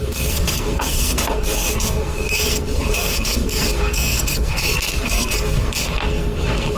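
Diton Premium aerosol spray can of gloss black paint hissing faintly in short, repeated bursts as a second coat goes onto a plastic tail-light housing. Two light clicks sound early on.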